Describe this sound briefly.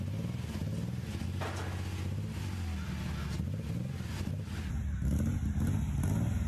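Nissan 300ZX's naturally aspirated V6 running through an HKS aftermarket exhaust as the car creeps up the ramps onto a car trailer, its engine note rising and falling with small throttle changes.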